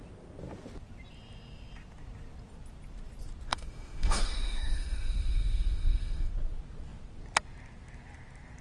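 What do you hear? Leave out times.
A fishing reel cast and retrieve.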